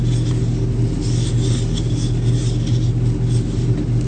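Yarn sliding and rubbing on a wooden crochet hook as single crochet stitches are worked, a faint scratchy rustle in short irregular strokes. A steady low hum runs underneath.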